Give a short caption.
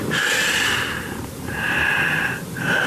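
A man breathing noisily close to the microphone.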